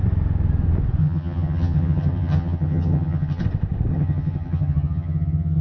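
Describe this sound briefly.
Honda Grom 125's single-cylinder engine running steadily through its exhaust, loud and deep.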